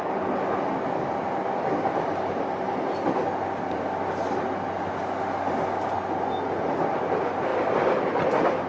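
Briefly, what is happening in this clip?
JR East E233 series electric train heard from inside a car while running between stations: a steady rumble and hum of wheels on rail, with a few clacks over rail joints.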